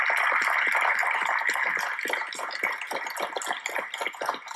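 Applause: a dense patter of many claps that dies away over a few seconds.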